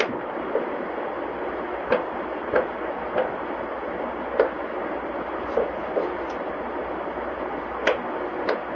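Steady whir of a ceiling fan, with about ten light clicks at uneven intervals.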